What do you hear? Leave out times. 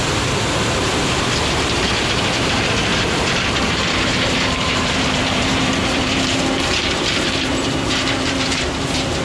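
Heavy farm vehicle's diesel engine running steadily under way.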